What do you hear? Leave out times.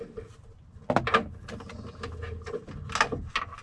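Irregular plastic clicks, knocks and rattles of wiring connectors and door trim being handled at an open pickup door.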